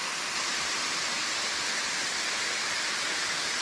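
Steady rush of flowing water, an even hiss that cuts in abruptly just after the start.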